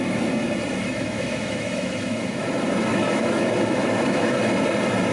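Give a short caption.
Gas forge burner running with a loud, steady rushing noise.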